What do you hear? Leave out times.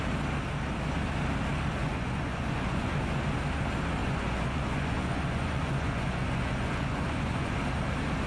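Loud, steady running of a motor ship's diesel machinery heard inside the engine room: a constant low hum under dense mechanical noise, unchanging throughout.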